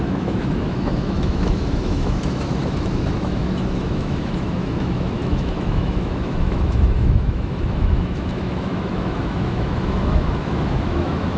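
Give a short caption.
Street traffic noise.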